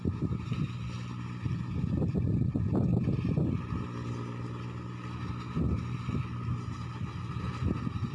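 Rice combine harvester's engine running steadily as a low droning hum, with louder, rougher swells a couple of seconds in and again near the end.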